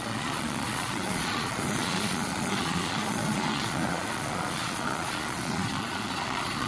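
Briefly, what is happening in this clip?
High-pressure car-wash wand spraying water onto a pickup truck's body and wheels, rinsing off soap foam.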